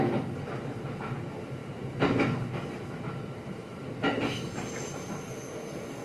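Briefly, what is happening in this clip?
JR E231-series commuter train running at steady speed, heard from inside the car.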